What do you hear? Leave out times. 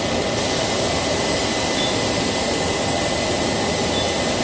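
Steady mechanical whir of factory machinery and ventilation, with a thin high-pitched whine.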